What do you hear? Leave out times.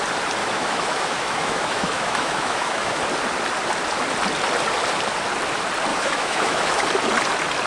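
Shallow rocky stream rushing steadily over stones.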